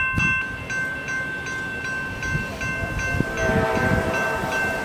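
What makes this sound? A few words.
crossing bell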